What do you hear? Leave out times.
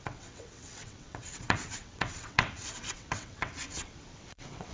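Chalk writing on a chalkboard: a faint, irregular run of short taps and scratching strokes as the words are written out.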